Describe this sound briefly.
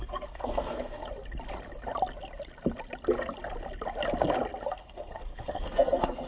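Muffled water rushing and sloshing around an underwater camera housing, swelling and fading irregularly, with scattered small ticks.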